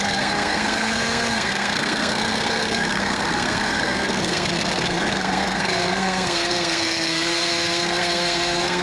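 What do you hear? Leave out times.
A 125cc two-stroke racing kart engine, very loud and close to the microphone, pulls hard through a lap. Its pitch climbs along each straight and drops sharply several times as the driver lifts off for the corners.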